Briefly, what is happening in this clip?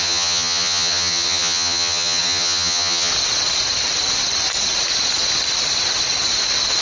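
Steady, unbroken high-pitched drone of an insect chorus.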